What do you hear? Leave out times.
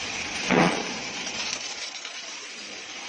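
MAG welding arcs of an automatic pipe-flange circular-seam welder crackling and hissing steadily as two seams are welded at once.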